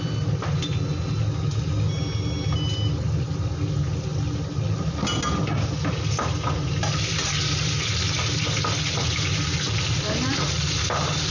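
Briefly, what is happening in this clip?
Pot of sea cucumber braising on the stove.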